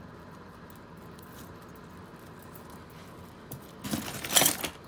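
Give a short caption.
Pieces of costume jewelry clinking and jangling as they are handled and set aside: a few scattered clicks.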